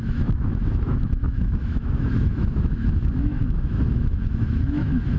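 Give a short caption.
Jet ski engine running under way, with heavy wind buffeting on the microphone.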